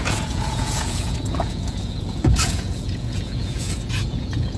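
A foam drink cup handled and sipped from: a steady low rumble with a few faint taps and one sharp knock about two and a half seconds in.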